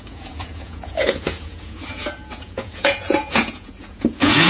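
Light clinks and taps of a steel plate being set on a steel mixer-grinder jar, then near the end the mixer-grinder's motor starts with a rising whine and grinds loudly for a short pulse, milling roasted lentil powder with cardamom pods.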